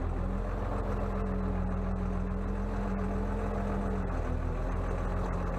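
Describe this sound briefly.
Atlas 1602 wheeled excavator's diesel engine running steadily under load while its front blade pushes snow.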